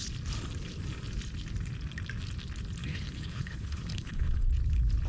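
Water trickling and dripping at the river surface around a wading fisherman and his lifted crab net, with a low rumble underneath that grows louder about four seconds in.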